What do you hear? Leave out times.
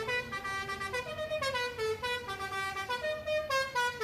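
Multi-tone "telolet" bus horn playing a fast tune of stepped notes, over the low running of the bus's engine.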